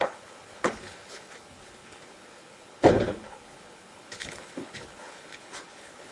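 Wooden knocks and steps on the plank floor of a small timber hut, with one loud wooden thump about two and a half seconds in, then lighter scraping and rustling of gear being handled.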